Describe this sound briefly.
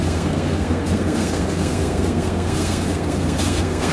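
Inside the passenger cabin of a 189 series electric train: a steady low hum.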